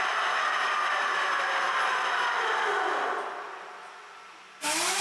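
Homemade turbojet engine running with a loud rush and a high whine that falls as it slows, the noise fading over a couple of seconds. About five seconds in it comes back suddenly loud, the whine climbing as it spools up again.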